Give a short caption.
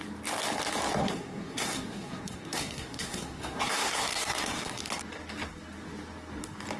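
Plastic grocery packaging crinkling and rustling in several bursts as shopping is handled and set down on a counter.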